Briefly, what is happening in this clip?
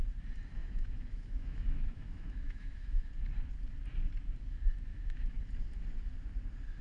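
Wind buffeting the microphone in a steady low rumble, over the faint swish of cross-country skis gliding on snow while being pulled along by a dog.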